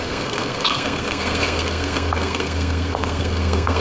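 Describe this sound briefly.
High-heeled sandals clicking on a concrete floor.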